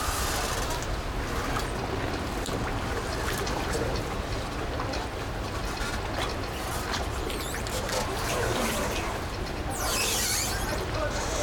風櫃西港漁港, Penghu County - In the fishing port pier
Small fishing port, Small fishing village
Zoom H6 +Rode NT4
23 October, ~15:00